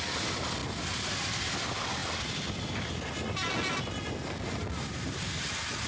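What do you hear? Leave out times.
Steady low rumble of street traffic and vehicle engines mixed with wind buffeting the microphone from a moving vehicle.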